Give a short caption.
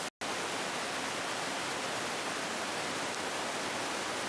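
The Hammersbach mountain stream rushing and churning through the narrow rock gorge of the Höllentalklamm. It is a loud, steady roar of white water.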